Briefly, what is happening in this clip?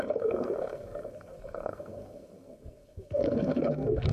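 A scuba diver breathing through a regulator underwater.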